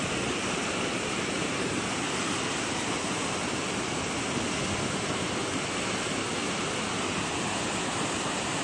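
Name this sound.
flood water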